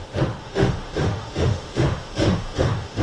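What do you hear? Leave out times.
LNER B1 class 4-6-0 steam locomotive No. 61341 working slowly but steadily.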